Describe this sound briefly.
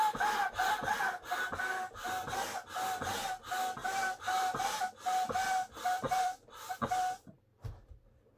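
Air being pumped into a large vinyl inflatable toy.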